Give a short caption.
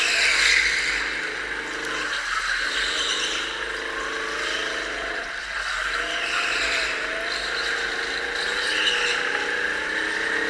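Onboard sound of a go-kart lapping: the motor's note rises along the straights and drops away briefly as it slows for each corner, several times over.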